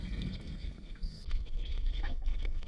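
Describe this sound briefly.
Scuba diver breathing through a regulator underwater: two long exhalations of bubbles rumbling and gurgling past the camera.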